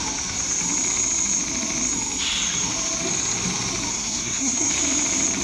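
Richpeace large-format CNC automatic sewing machine stitching a pattern into heavy leather: a continuous fast needle rattle under a steady high-pitched hiss.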